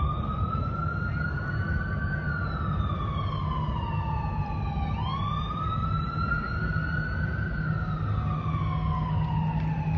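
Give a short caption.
Emergency vehicle siren in wail mode.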